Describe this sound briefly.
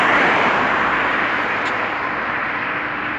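Highway traffic.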